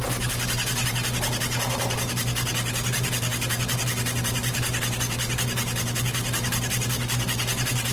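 Whole nutmeg being grated on a rasp grater over a saucepan: a fast, even rasping, stroke after stroke, over a low steady hum.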